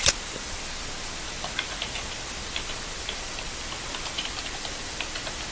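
A sharp click, then faint computer keyboard typing: light, uneven key taps.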